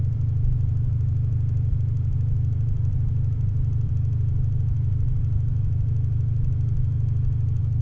Mont-Saint-Guibert, Belgique - The dump
This is the biggest dump of Belgium. A factory is using gas coming from the garbages in aim to produce electricity. Recording of the boiler.